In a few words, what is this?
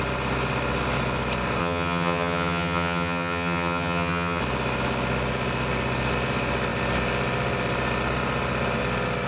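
tractor engine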